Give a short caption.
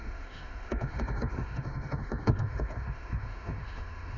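Typing on a computer keyboard while entering a web address.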